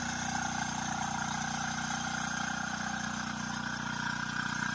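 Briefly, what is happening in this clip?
Husqvarna TF 544 power weeder's single-cylinder air-cooled diesel engine running steadily as the weeder tills soil.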